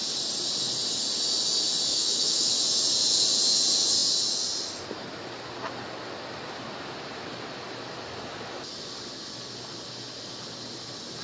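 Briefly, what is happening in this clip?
Cicadas buzzing.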